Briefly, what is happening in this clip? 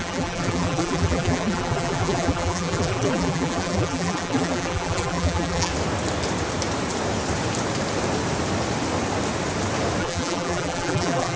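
Steady rain falling on the leaves of a mango tree, a continuous hiss of drops.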